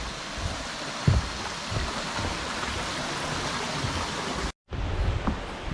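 Steady rushing of a mountain stream, with a few dull low thumps over it; the sound drops out briefly about four and a half seconds in.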